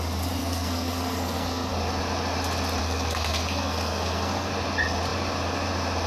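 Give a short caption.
Caterpillar 320C excavator's six-cylinder diesel engine running steadily under working load, with scattered sharp cracks and snaps of branches breaking as the bucket tears into brush and small trees.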